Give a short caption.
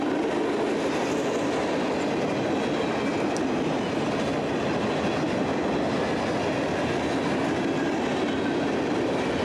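Freight cars rolling past, steel wheels on the rails making a steady, loud rumble with no break.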